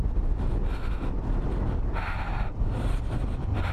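Motorcycle being ridden: steady engine drone mixed with heavy wind rumble on the microphone.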